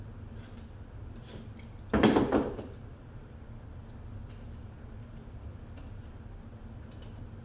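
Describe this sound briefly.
Small scattered clicks and taps of screws and metal outlet parts being handled.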